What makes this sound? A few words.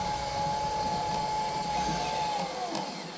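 sail winch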